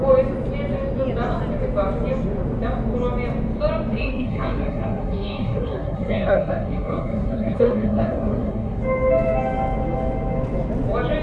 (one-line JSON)
{"title": "Басманный р-н, Москва, Россия - Kursk Station", "date": "2016-06-14 16:25:00", "description": "Before the departure of the train", "latitude": "55.76", "longitude": "37.66", "altitude": "141", "timezone": "Europe/Moscow"}